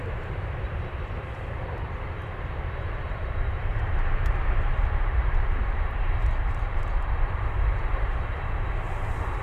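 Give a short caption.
Airbus A380-841's four Rolls-Royce Trent 970 turbofans at takeoff thrust.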